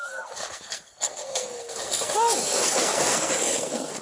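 A sled running into a slushy puddle at the foot of a snowy slope, with a loud rushing splash from about halfway through. People whoop and shout over it.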